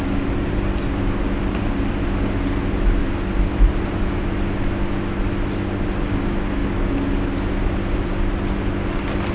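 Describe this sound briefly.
A steady mechanical hum: several low, even tones held over a hiss.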